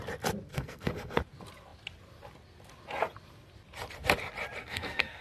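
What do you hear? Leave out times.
Knife sawing through a catla fish behind the head on a wooden cutting board.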